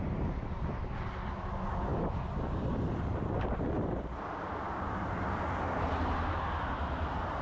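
Steady road traffic noise mixed with wind on the microphone, with a low engine hum; the sound changes abruptly about four seconds in to a steadier low rumble.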